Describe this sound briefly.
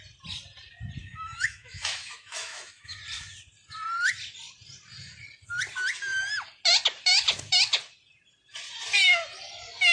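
Bird calls: a series of short squeaks that rise in pitch.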